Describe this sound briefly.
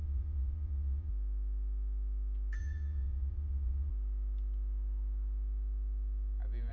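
Loud steady electrical mains hum with a ladder of overtones, picked up by the recording setup.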